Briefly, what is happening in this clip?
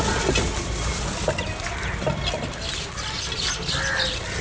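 House crows feeding from clay bowls: scattered pecking clicks and knocks.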